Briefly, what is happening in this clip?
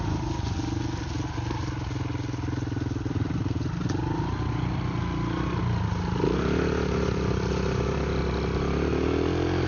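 Small dirt bike engine running, its pitch rising and falling as the throttle is opened and closed, with several quick revs.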